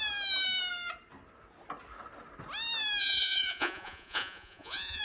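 A cat meowing loudly three times, each meow about a second long, rising quickly and then sliding slightly down in pitch.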